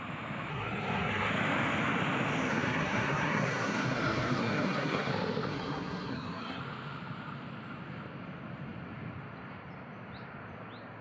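KTM ETS electric train passing at speed: a rushing of wheels on rail and air that builds over about two seconds, holds for a few seconds, then fades as the train draws away. A faint high whine falls in pitch as it goes by.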